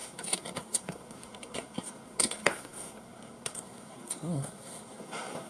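Close-up chewing of syrupy French toast sticks: wet mouth clicks and lip smacks at an uneven pace, a few of them sharp and loud.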